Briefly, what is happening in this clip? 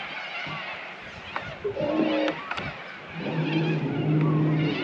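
Birds calling: a steady chatter of high chirps and warbles.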